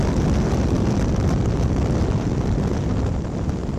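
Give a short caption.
Motorcycle riding at road speed.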